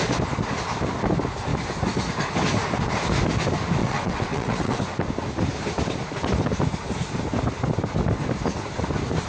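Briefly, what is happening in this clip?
Passenger express coaches running at speed: steady wheel-on-rail rumble with a continuous clickety-clack of wheels over rail joints, heard through an open coach window or door.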